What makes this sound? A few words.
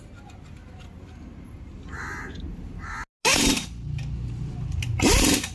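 impact wrench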